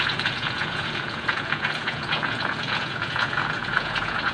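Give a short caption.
Dynamite lumpia (chili-and-cheese spring rolls) deep-frying in hot oil in a frying pan.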